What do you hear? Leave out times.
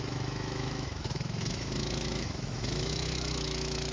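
Mega Moto 212 mini bike's 212cc single-cylinder engine running at a fairly steady speed while the bike is ridden, with a few brief dips in revs. A constant hiss of wind and rattle lies over it.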